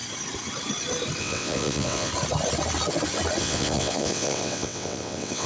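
Motorcycle engine running as the bike is ridden, its low hum getting louder from about one and a half seconds in and easing again near the end.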